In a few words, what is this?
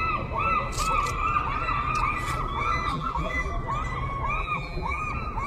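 gull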